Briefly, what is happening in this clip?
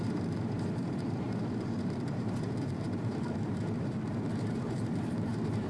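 Steady cabin noise of an Airbus A330-200 airliner in flight: a constant low rush of engine and airflow noise, heard from inside the cabin.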